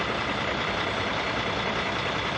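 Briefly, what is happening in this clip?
Railway level-crossing warning bell ringing continuously and steadily, with road vehicles idling at the lowered barriers underneath.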